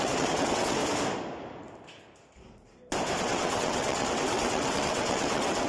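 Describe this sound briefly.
AK-47 rifle firing long full-automatic bursts. The first burst.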